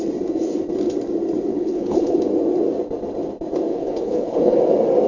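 Sleep Easy white noise machine's fan running, a steady rushing noise that gets a little louder about four and a half seconds in. No rattle: the bent fan blade has been straightened so the fan spins in balance.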